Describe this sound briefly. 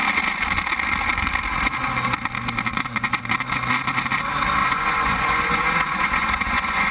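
Onboard sound of a Formula Speed 2.0 open-wheel race car's engine running at speed. Its note rises and falls gradually several times as the revs change.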